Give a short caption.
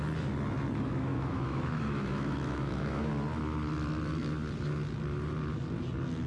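Several small ATV engines running and revving together, their pitches rising and falling over one another.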